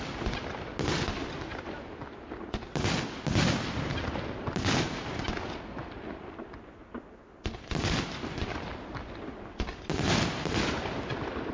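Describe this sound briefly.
Aerial firework shells bursting in quick succession.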